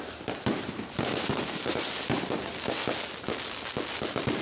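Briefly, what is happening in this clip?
Aerial fireworks bursting in rapid succession: a dense run of sharp pops and bangs over a steady high crackle.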